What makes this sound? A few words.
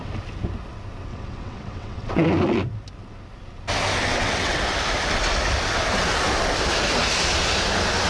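vehicle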